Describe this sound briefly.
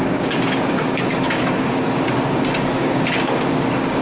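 Steady machine hum with scattered light mechanical clicks at irregular intervals.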